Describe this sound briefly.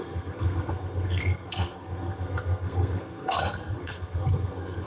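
Badminton rackets hitting a shuttlecock in a rally, about five sharp strokes.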